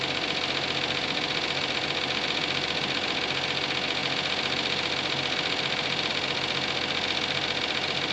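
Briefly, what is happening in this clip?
Farm crop sprayer's engine running steadily, a constant mechanical drone with an even hum. One sharp click sounds late on.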